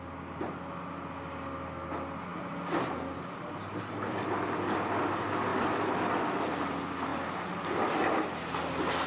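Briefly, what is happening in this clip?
Liebherr R954B high-reach demolition excavator working: its diesel engine and hydraulics run steadily, their hum stepping up and down in pitch as the boom and concrete shear are worked.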